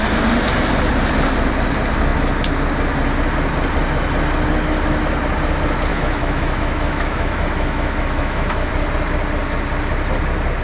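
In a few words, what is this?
truck engine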